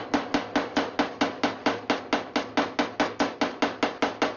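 Rapid, even hammer taps on the steel door panel of a VW Type 2 bus, about five blows a second, each with a metallic ring. The door panel is levered up with a claw hammer while the metal is tapped to relieve a dent.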